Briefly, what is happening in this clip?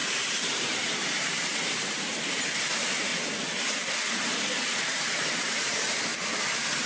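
Dog food production line machinery running.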